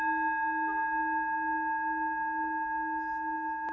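A singing bowl ringing out after a strike, several steady overtones over a low tone that wavers slowly, fading gradually.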